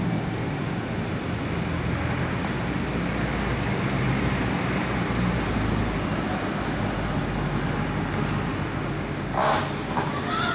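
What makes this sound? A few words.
traffic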